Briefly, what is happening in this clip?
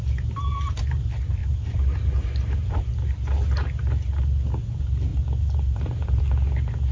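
A cat purring steadily, close up, with a few brief high kitten mews scattered through.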